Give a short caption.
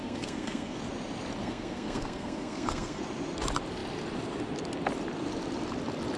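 Steady rush of water pouring through the dam and over the river, with a few knocks and clicks as the angler moves over the rocks and takes hold of the fishing rod.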